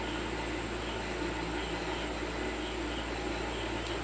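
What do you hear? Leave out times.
Steady fan-like drone with a low mains hum and a thin steady high whine, from a single-board IGBT inverter welding machine switched on for testing.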